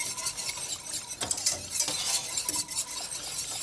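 Slotted metal spoon clinking and scraping against a stainless-steel pot and a porcelain plate as boiled potato dumplings are lifted out of their cooking water: scattered sharp clicks over a faint steady hiss.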